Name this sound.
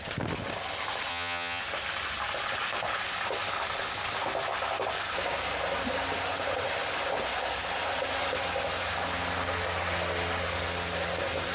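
frying food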